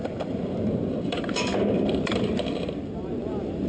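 Skateboard wheels rolling on concrete, a steady low rumble, with a handful of sharp clacks, the loudest a little past two seconds in.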